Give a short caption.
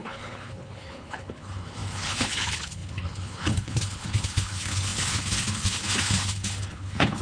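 Sand being scooped from plastic buckets and dumped into a partly drained plastic trash-can filter holding water: gritty pouring and splashing, with sharp knocks of bucket against bucket.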